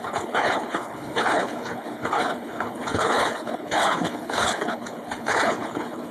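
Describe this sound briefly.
A dog nosing and pushing at a bag of dry dog food.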